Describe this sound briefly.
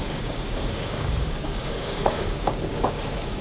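Wooden planchette sliding across a wooden Ouija board under fingertips.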